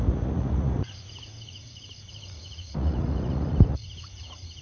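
Crickets and other night insects chirping in a steady rhythmic pulse, about three chirps a second, over a constant high insect trill. Two bursts of rough noise close by cover them, during the first second and again from about three seconds in, the second ending in a sharp knock.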